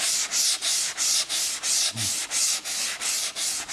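400-grit sandpaper rubbed by hand back and forth over a gray-primed model rocket body tube, an even rhythmic scratchy rasp of about three strokes a second. This is finish sanding of the primer coat.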